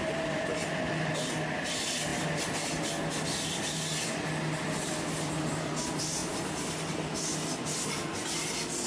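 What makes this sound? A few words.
electric train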